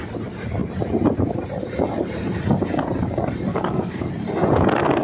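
Wind buffeting the microphone aboard a wooden boat under way on open water, over the boat's steady running noise. The wind gusts louder about four seconds in.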